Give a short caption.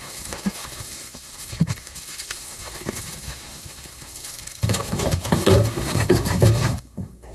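Kitchen faucet's pull-down sprayer running water into a stainless steel sink during washing, with rubber-gloved hands scrubbing the sink first.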